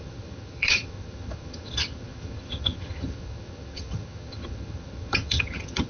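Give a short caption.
Slime being squished and worked by hand: scattered sticky clicks and pops.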